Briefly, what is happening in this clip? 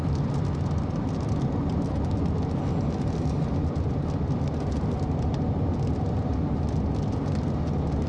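Steady road and engine noise from inside a moving car, with rain hitting the car's glass and body.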